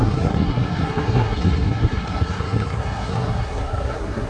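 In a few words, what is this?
tractor engine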